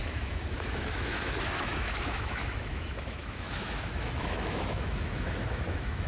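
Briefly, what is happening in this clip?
Wind on the microphone.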